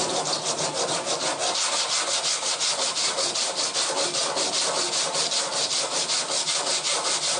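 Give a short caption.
Hand block-sanding of hardened fibreglass-reinforced body filler with 40-grit paper on a rubber block: a scratchy scrubbing of quick back-and-forth strokes.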